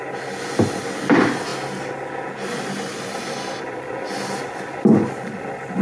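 Cherry wooden box handled and turned on a wooden tabletop: two pairs of wooden knocks as it is lifted and set back down, one pair about half a second in and another near the end, with light sliding and rubbing of wood on wood between.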